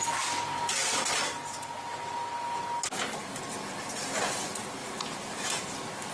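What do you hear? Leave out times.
Stainless steel baking tray scraping and clattering as it is slid onto an oven rack, with the oven door handled.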